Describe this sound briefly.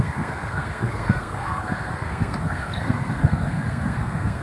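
A distant flock of waterbirds calling on open water, many honks overlapping into a continuous chatter, over a steady low rumble.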